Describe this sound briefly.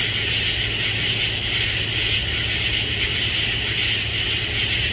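Summer insect chorus: a steady high-pitched trilling with a faster rhythmic pulsing layer above it.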